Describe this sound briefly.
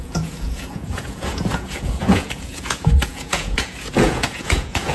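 Gloved hands kneading and rolling raw seasoned ground beef into a ball in a stainless steel bowl.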